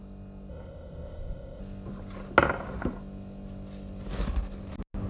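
A sharp knock of a hard object about two and a half seconds in, then a short clatter a little later, over a steady hum. The sound drops out for an instant near the end.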